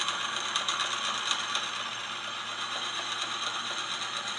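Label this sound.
lathe drilling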